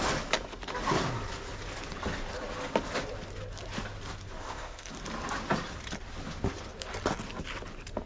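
A stack of trading cards being thumbed through and handled, giving scattered light clicks and taps of card edges over a steady low hum.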